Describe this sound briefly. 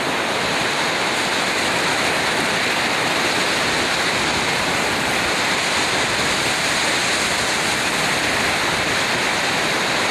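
Ocean surf: waves breaking and washing up a sandy beach in a steady rush that swells and eases slightly.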